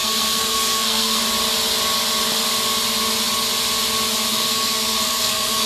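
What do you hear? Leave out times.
A steady electrical hum made of several fixed tones over a faint hiss, unchanging throughout.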